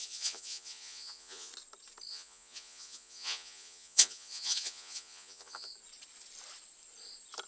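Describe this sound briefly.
Dry sticks and kindling being handled by hand.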